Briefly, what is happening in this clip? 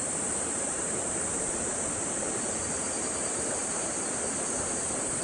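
Steady rushing of a stream flowing over a small rock cascade into a pool, an even hiss with no change.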